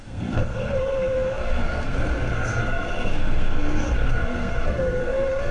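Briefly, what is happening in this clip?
Traxxas Summit RC monster truck's electric motor and geared drivetrain whining as it drives over paving stones, with the pitch rising and falling as the throttle changes, over a rumble from the tyres and chassis.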